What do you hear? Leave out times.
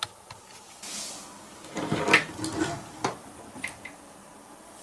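Plastic K'nex pieces clicking and rattling as they are handled and snapped together: a few sharp single clicks.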